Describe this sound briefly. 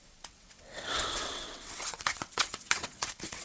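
Tarot cards being shuffled by hand.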